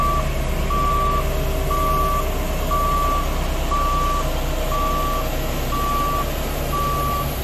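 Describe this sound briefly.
L&T 1190D single-drum vibratory roller's diesel engine running steadily.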